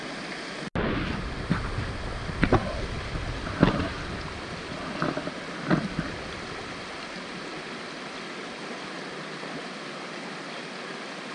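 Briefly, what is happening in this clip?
Shallow rocky creek rushing steadily.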